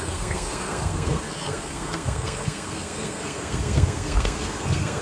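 Flies buzzing, with low lion growls coming and going.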